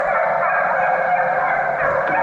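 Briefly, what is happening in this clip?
A pack of deer hounds baying while running a deer's track: a continuous chorus of many overlapping voices.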